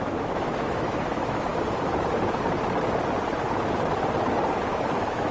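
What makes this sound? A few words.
helicopter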